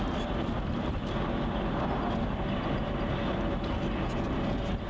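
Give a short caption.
Steady road noise inside a moving car at speed: a low engine and tyre rumble with a faint hum, and a few small clicks and rattles.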